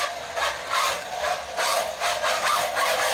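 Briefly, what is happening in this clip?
Small brushless RC drift car running and sliding on carpet, its motor and tyres rising and falling in uneven surges as the throttle is worked.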